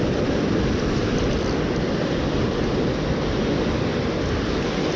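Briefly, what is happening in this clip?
Rough ocean surf breaking and washing over a lava-rock shoreline, with wind buffeting the microphone.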